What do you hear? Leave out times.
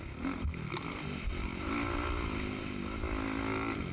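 Motocross bike engine heard onboard, revving up and falling back over and over as it accelerates and shifts around the dirt track, with a few sharp knocks along the way.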